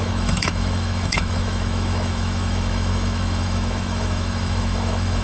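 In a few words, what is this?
mouse click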